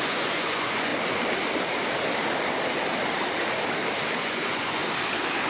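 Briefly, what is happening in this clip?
Small flood-swollen river rushing fast over rocks, a steady wash of turbulent muddy water.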